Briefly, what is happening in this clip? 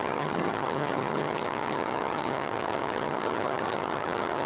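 Helsinki tram standing at a stop, its onboard equipment giving a steady hum with a few faint steady tones.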